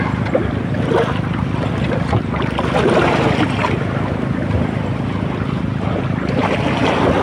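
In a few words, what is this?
waves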